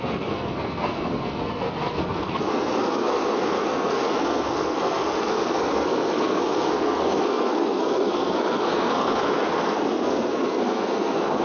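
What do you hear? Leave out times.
State Railway of Thailand local passenger train running steadily, heard from inside a third-class carriage through its open window: wheels and rails rattling.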